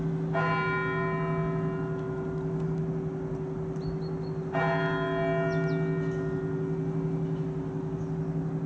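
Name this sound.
church bell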